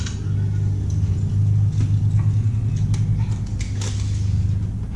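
Steady low machine hum with a few faint clicks about two to four seconds in.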